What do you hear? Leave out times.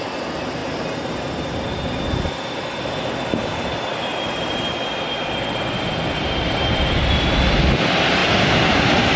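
Boeing 777 freighter's jet engines on landing.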